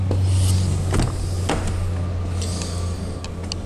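Rear door of a 2001 Mercedes-Benz S320 being opened by hand: a sharp latch click about a second in, then a lighter click half a second later, over a steady low hum.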